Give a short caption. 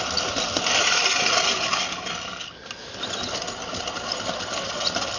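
Marinov ball-bearing motor running: stainless steel ball bearings carrying a heavy current (about 139 amps) spin the steel shaft with a steady rattling whir.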